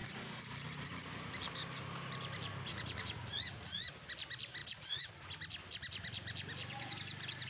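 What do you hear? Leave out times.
Sunbird (sogok ontong) singing in rapid, high, rattling trills of chirpy notes.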